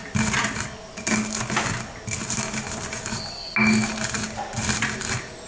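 Roasted, skinned peanuts being coarsely crushed with a stone pestle in a stone mortar (Indonesian cobek and ulekan): repeated crunching knocks about twice a second, with one sharper, louder knock about three and a half seconds in.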